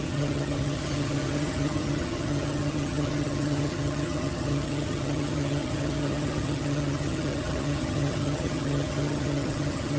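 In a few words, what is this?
CNC router spindle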